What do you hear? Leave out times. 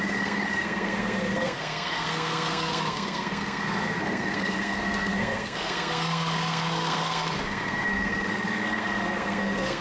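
Thermomix TM6 with its cutter attachment running in thin-slicing mode: the motor whirs steadily with a high whine.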